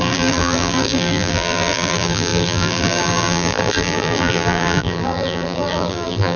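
Wood fire crackling under a covered metal pot of simmering fish, with two sharp clinks of the pot lid about three and a half seconds in. The last couple of seconds are quieter and duller.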